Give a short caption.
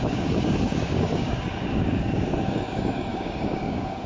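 Embraer Legacy 650 business jet taxiing past, its two Rolls-Royce AE 3007 turbofans running with a steady whine.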